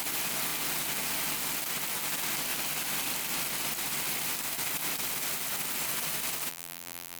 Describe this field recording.
On the center of the small village called Duesme, this is the rural ambiance of a Burgundy small village. In first, the milking parlor with cows, rain is coming (a little storm), sparrows stop singing a little time, but not long !